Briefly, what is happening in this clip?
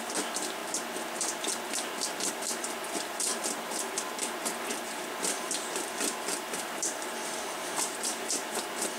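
Boiled potatoes and their hot water poured into a stainless steel colander.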